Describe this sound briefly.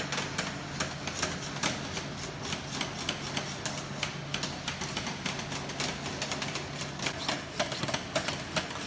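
Many hands scraping the skins off red carrots with metal blades on a metal table: a dense, irregular clatter of quick scraping strokes and clicks. A low steady hum runs underneath.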